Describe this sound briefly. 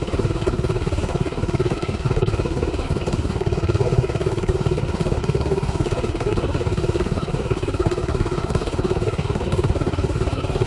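Manco mini bike's Thunderbird 79cc engine running steadily under load as the bike is ridden, its note barely changing. It holds just above idle even with the throttle wide open, which the owner puts down to the carburetor.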